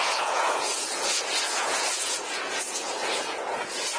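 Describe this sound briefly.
Gas torch flame hissing steadily as it burns a book, with the burning pages adding uneven crackles.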